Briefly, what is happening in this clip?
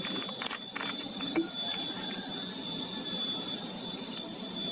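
Plastic bottles and caps being handled: scattered clicks and knocks as a bottle is closed and a trigger-sprayer head is screwed onto a plastic spray bottle.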